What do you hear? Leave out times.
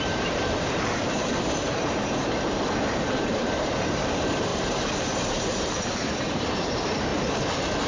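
Triple Crown RoadRailer train rolling past at a steady speed: the trailers ride on rail bogies, and their steel wheels on the rail make a continuous loud rumble with clickety-clack, unchanged throughout.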